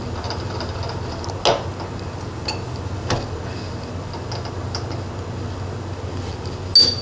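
Metal lathe stopped while its tool post and slide handles are worked by hand: a few sharp metallic clicks and clinks, the loudest about one and a half seconds in and a ringing clink near the end, over a low steady hum.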